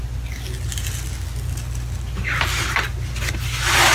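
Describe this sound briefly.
Protective release paper being peeled back off the sticky adhesive of a diamond painting canvas, the paper rustling.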